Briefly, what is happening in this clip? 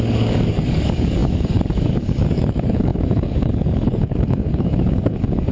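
V8 pickup truck doing a short burnout.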